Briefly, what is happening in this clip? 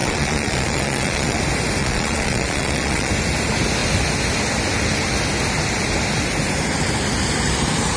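Steady rush of flowing water: a shallow mountain river running over stones, with a small waterfall across it.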